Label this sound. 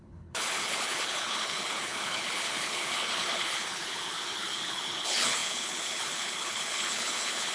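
hair dryer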